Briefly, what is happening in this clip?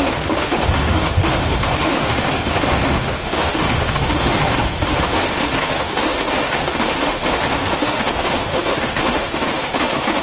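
Steady rain pattering, with a few low rumbles, likely distant thunder, rising and fading now and then.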